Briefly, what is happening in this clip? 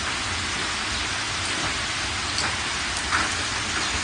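Heavy rain falling steadily: a dense, even hiss with a low rumble beneath and scattered sharper ticks of single drops.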